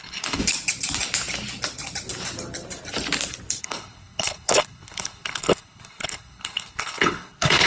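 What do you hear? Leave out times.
Foil Pokémon booster pack wrapper crinkling and being torn open by hand: a string of short crackles and rustles.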